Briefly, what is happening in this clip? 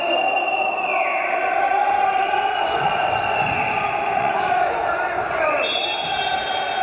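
A handball bouncing on a wooden sports-hall floor during play, mixed with voices across the hall.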